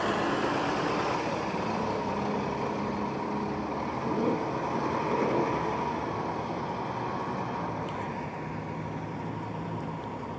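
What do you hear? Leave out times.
City buses and road traffic: bus engines running and moving past over a steady traffic hum.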